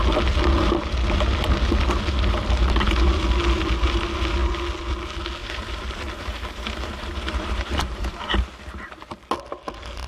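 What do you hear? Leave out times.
A bicycle ridden over a gravel trail: tyres crunching and the bike rattling under a heavy rumble of wind on the camera microphone, with scattered clicks.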